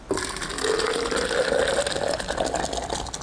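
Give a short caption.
Blender motor running as it purées hot curry, with liquid churning inside.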